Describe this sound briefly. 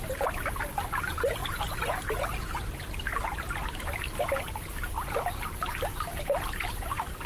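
Shallow water lapping and trickling at the water's edge: a continuous patter of small splashes and gurgles.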